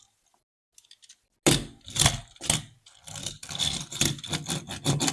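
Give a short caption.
Small toy truck scraped and rolled back and forth across the cardboard floor of a box, in a run of rough strokes. Three shorter scrapes follow.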